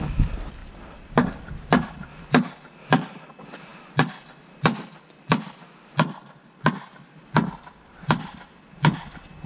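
Hammer blows driving a field-plot sign's stake into dry ground: about thirteen sharp, evenly paced strikes, one every two-thirds of a second, starting about a second in.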